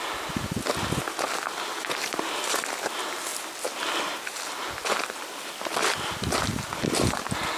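Footsteps of hikers on a rocky track through low scrub: irregular crunching steps with brushing and scuffing, and two louder scuffs about six and seven seconds in.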